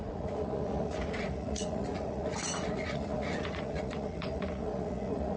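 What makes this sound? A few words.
metal tools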